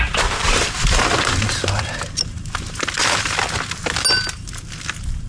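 Footsteps on gravel, then light clicks and knocks as a bricklayer handles a building line and corner blocks on a brick pier, with one short ringing metallic clink about three and a half seconds in.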